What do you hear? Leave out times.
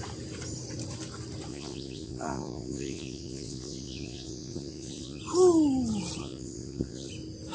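Songbirds chirping over and over against a steady high-pitched drone.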